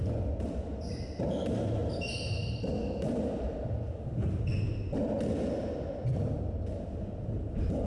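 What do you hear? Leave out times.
A racketball rally on a squash court: the rubber ball smacking off strings and walls in irregular knocks, with short high squeaks from shoes on the wooden floor, over a steady low background noise.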